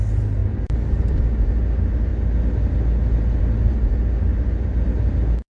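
Car driving at steady speed, heard from inside the cabin: a steady low rumble of engine and tyres on the road. It cuts off suddenly near the end.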